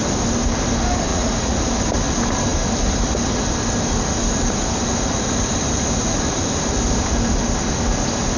Recorded on Zoom H4n + Rode NTG 1, 15.10. 2015 around 10pm.